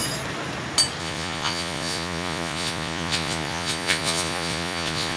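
Light, scattered clinks and scrapes as a motorcycle part is scrubbed with a brush in a metal pan of dirty fluid, over a steady low background hum.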